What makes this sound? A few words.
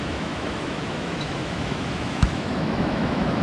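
river rapids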